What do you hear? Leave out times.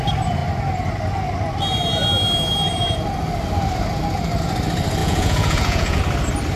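Police siren yelping in fast, repeated sweeps over loud street noise of engines and traffic.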